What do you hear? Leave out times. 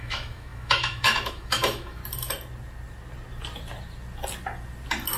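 Steel bolts, washers and nuts clinking and clattering as gloved hands handle the hitch-mounting hardware: a scatter of short sharp clinks.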